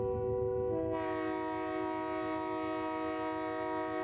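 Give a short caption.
Diesel locomotive's air horns blowing as the train approaches: four blasts, long, short, long, long, each a chord of several steady notes sounding at once. The engine's low rumble is heard before and after the horn.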